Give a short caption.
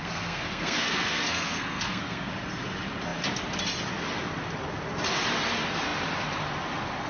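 Automatic CNC rebar stirrup bending machine running its working cycle on steel wire.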